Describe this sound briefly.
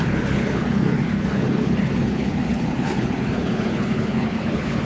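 Steady low rumbling background noise.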